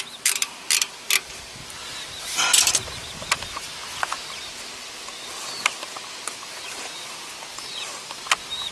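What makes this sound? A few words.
ratchet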